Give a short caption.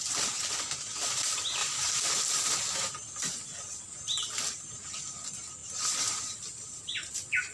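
Small birds calling, with two quick runs of four or five short chirps, among scattered knocks and rustling as a long bird-net pole is handled in thick undergrowth. A steady high insect drone runs underneath.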